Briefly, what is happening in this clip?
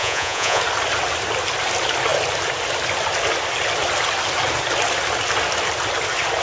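Steady, unbroken running-water sound, like a flowing stream, used as the masking track of a subliminal audio program.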